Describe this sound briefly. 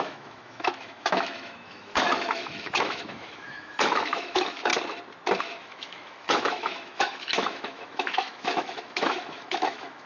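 Hands and forearms striking the wooden arms and trunk of a Wing Chun wooden dummy.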